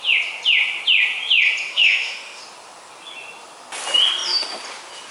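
Wild birdsong: one bird repeats a whistled note that slides downward five times in quick succession. After a pause, a few brief higher notes from a bird follow about three and a half seconds in.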